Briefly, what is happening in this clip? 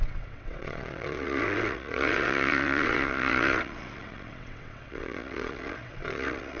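Motocross bike engine revving up and down as it is ridden around a dirt track, heard from a rider-mounted camera.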